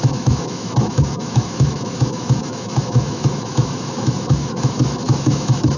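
Stylus tapping and dragging on a touchscreen while a word is handwritten, heard as an irregular series of short, dull low knocks, about three or four a second.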